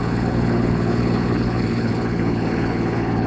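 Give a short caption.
Victa 160cc single-cylinder two-stroke rotary lawnmower running steadily while cutting long grass.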